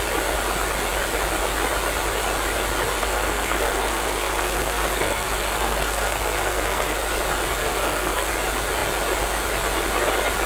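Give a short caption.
Steady hiss of radio static from a receiver tuned to the International Space Station's 145.80 MHz downlink, with no voice on the channel between transmissions.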